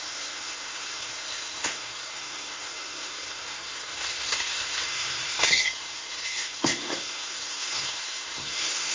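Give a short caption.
Chow mein noodles with chicken and vegetables sizzling in a wok while being stirred and tossed with a wooden spoon.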